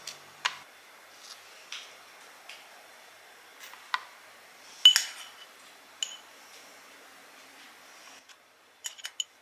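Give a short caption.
Light food-prep clatter: scattered soft taps and clicks as small toasts are laid on a wooden board and cocktail sauce is spooned from a ceramic ramekin.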